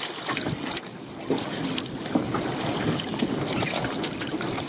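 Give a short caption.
Wet, weed-covered pot rope hauled hand over hand over the side of a small dinghy, with irregular knocks and rustles as it drops into the boat, over steady wind noise on the microphone.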